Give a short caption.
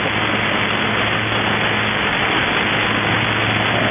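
Shortwave radio reception through a receiver in upper sideband on 3243 kHz.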